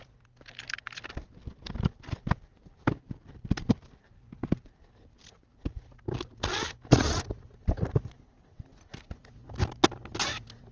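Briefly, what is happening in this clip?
Irregular clicks, knocks and rasping scrapes of hand work on RV kitchen cabinets: drawers being pulled out and the silicone caulk around the countertop being cut.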